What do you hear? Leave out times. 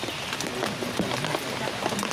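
Steady rainfall on forest leaves and rock, with many sharp, irregular drop impacts over an even hiss.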